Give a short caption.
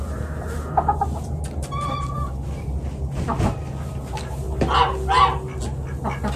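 Chickens clucking, with roosters crowing now and then.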